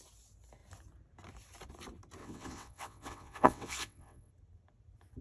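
Paper packaging cards and a metal cutting die rustling and sliding as they are handled, with one sharp tap about three and a half seconds in.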